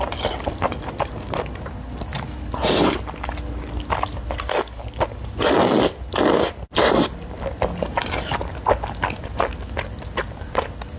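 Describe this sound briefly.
Close-miked eating of spicy instant noodles with chopsticks.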